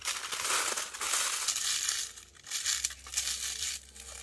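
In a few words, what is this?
dry leaves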